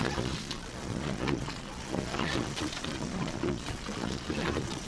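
Wind on the microphone over water rushing past the hull of a rowed surf boat moving at race pace.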